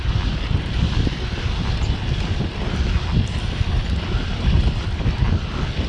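Wind buffeting the microphone of a camera on a moving mountain bike, a steady gusty rumble, with the hiss of the bike rolling along a wet dirt trail beneath it.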